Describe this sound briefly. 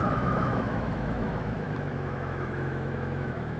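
Kawasaki Z1000 inline-four engine with an aftermarket 4-into-1 exhaust, pulling away in third gear and riding at low revs with a steady exhaust note, quiet enough that it hardly seems to have the exhaust.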